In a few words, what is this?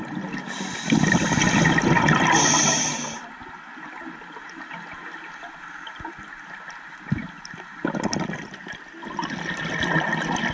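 scuba regulator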